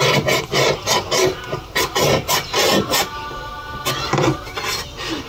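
Paintbrush bristles scrubbing across a small canvas in short, scratchy strokes, about three a second, pausing briefly then a few more strokes near the end.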